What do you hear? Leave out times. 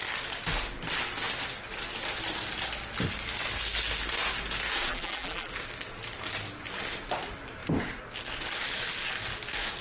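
Foil trading-card pack wrapper crinkling and tearing as it is handled and ripped open by hand.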